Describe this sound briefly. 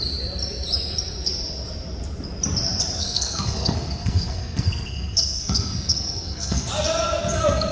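Basketball game on a hardwood gym court: the ball bouncing, many short high sneaker squeaks, and players' voices calling out, echoing in the large hall.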